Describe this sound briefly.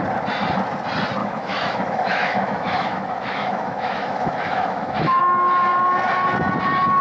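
Steam locomotive working hard with a train.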